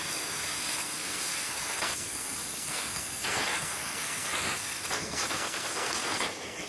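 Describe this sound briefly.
Oxy-acetylene brazing torch flame hissing steadily as copper refrigerant lines are brazed to an air-conditioner condenser's service valves.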